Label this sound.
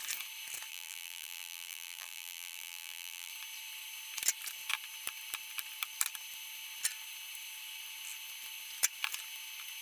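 desoldering iron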